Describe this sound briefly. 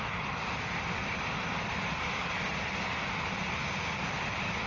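Boeing 757 jet airliner on final approach, its engines giving a steady noise that holds an even level throughout.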